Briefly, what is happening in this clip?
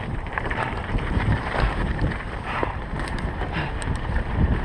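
Mountain bike ridden fast along a rough, wet woodland dirt trail: wind buffets the handlebar camera's microphone over steady tyre noise, with scattered knocks and clatter as the bike jolts over roots and stones.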